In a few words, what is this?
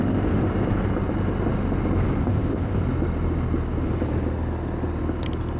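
motorcycle engine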